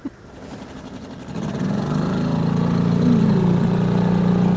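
Small outboard motor running on a boat underway, a steady engine hum that grows louder about one and a half seconds in.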